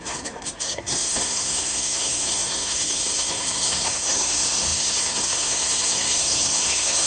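Wind-up clockwork hamster toys: a few ratcheting clicks as they are wound, then about a second in their clockwork motors start running with a steady whirr that grows slightly louder.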